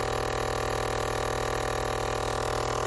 Sound effects > Objects / House appliances
MOTRElec-Samsung Galaxy Smartphone Massager, Turn On, Run, Off Nicholas Judy TDC
A massager turning on, running and turning off.
turn-off, massager, turn-on, Phone-recording, run